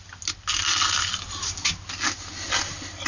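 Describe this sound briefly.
A man biting into the crisp breaded crust of a deep-fried beef croquette and chewing it.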